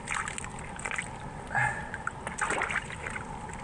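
Sea water splashing in a few short bursts against the side of a small boat as a cuttlefish is handled and lifted out at the surface by hand.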